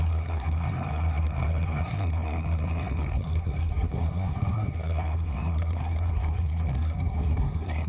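Safari rally car engine running at speed over the course, a steady low drone.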